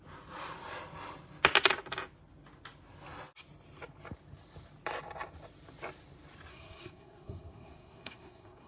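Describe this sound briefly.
Small hard objects clicking and clattering against a hard tabletop as a plastic toy figure and picture cards are handled and set down.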